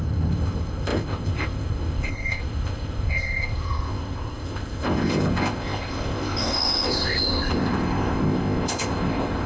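Otis elevator car travelling with a steady low hum and two short beeps, then arriving: a loud surge of machinery noise, a two-note falling chime, and the doors sliding open, with sharp clicks near the end.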